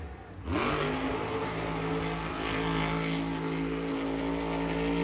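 Monster truck's supercharged V8 engine revving up about a second in, then held at a steady high pitch under full throttle.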